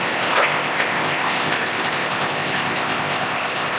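Steady rushing background noise with a faint low hum, even throughout with no distinct knocks or clicks.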